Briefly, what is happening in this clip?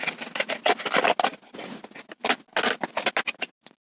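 Scissors cutting thin white plastic from a lid: several runs of short crisp snips with pauses between them.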